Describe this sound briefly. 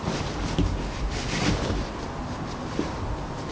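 Cotton wax-print fabric rustling and swishing in several bursts as it is bunched along elastic being threaded through a skirt's waistband channel. A few light clicks come in between.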